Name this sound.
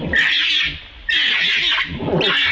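monkey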